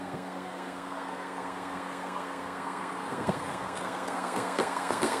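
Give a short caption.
EMD GP40-2 diesel locomotive pulling a short freight train away.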